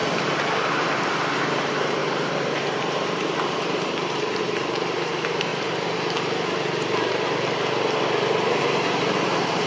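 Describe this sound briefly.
Steady rushing outdoor background noise with no distinct calls.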